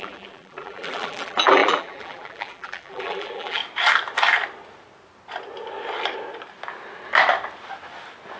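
Small metal parts being handled by hand: light rattles and rustles with a few sharp clicks, the loudest about two seconds in, from spark plugs and a small tool.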